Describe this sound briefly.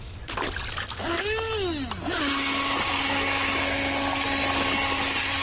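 RC jet boat's electric motor and jet pump.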